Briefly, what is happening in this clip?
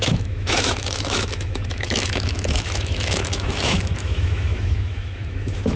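Rummaging through dumpster rubbish: plastic bags crinkling and cardboard produce boxes scraping and being shifted, in irregular bursts. A steady low hum runs underneath.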